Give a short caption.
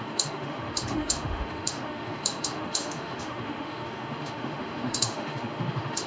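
Irregular clicks from a computer mouse and keyboard, several dozen in all, over a steady background hiss.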